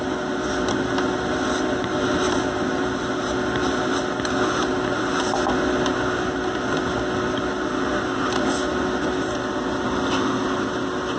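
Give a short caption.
Steady low electrical hum over faint room noise.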